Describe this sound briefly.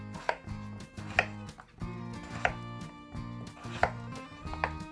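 Chef's knife cutting peeled raw potatoes into large cubes on a bamboo cutting board.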